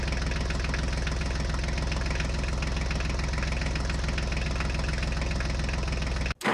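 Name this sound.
engine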